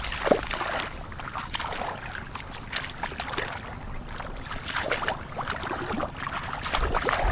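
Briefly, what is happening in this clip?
Shallow muddy water splashing and sloshing in irregular strokes as hands grope through the mud and water and legs wade through it.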